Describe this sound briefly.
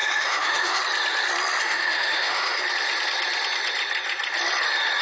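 Small geared electric motors of toy model tractors whirring and buzzing steadily under load as they strain to pull a stuck toy truck, their pitch wavering up and down as the load changes.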